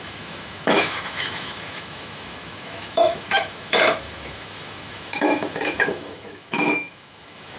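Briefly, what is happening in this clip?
Glass jars set down on a wooden worktop and small die-cast metal and plastic toy-car parts dropped into them: a dozen or so separate clinks and knocks, each with a brief ring.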